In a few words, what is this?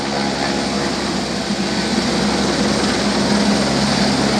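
helicopter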